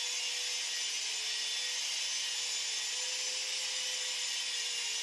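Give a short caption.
Two handheld electric polishers running steadily, their pads grinding over a wet marble tabletop: a constant motor whine with a harsh scraping hiss, the pitch wavering slightly as the pads are pressed and moved.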